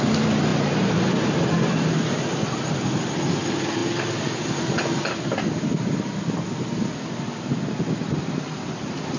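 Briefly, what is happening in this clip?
Small motorcycle engine running at low speed, its pitch rising and falling, with street traffic noise around it.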